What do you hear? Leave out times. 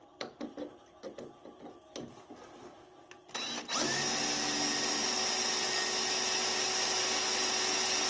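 Handheld power drill running at a steady speed.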